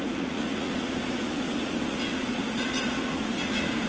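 Doosan Puma 240MC CNC turning center running with a steady hum. A few brief higher-pitched tones come in between about two and four seconds in.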